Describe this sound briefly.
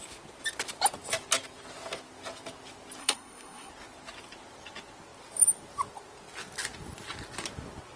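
Corgi puppy moving about on wooden deck steps.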